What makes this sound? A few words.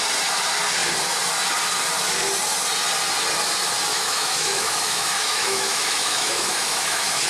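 steam locomotive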